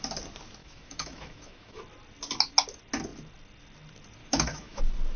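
Typing on a computer keyboard: scattered single keystrokes and short runs of clicks, with a louder knock about four and a half seconds in.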